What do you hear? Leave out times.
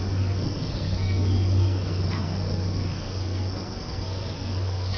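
Steady high-pitched insect chorus, with faint scattered chirps and a low rumble underneath that swells and fades.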